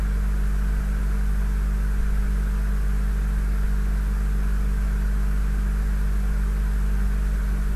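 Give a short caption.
Steady low electrical hum with an even hiss, constant throughout, with no distinct events.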